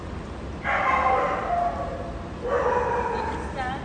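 Golden retriever vocalizing in two drawn-out sounds, each about a second long, with a short wavering call near the end.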